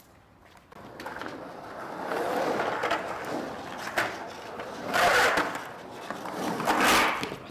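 Skateboard wheels rolling on the concrete of an empty swimming pool. The rolling starts about a second in and swells to its loudest twice, a little after five seconds and again around seven, with a sharp click around four seconds in.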